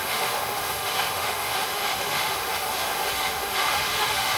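Handheld blowtorch burning with a steady hiss, its small blue flame heating a seized 7/16 brake line nut at a drum-brake wheel cylinder so the metal expands and the nut can be freed.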